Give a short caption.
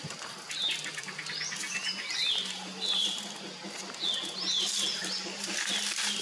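Small birds chirping in many short, rising and falling calls, over the rustle of leafy branches being pushed through brush. A few sharp cracks stand out.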